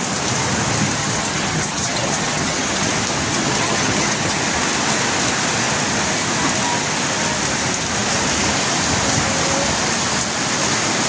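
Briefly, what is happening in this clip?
Heavy rain falling steadily on a tarpaulin-covered roof, an even rushing patter.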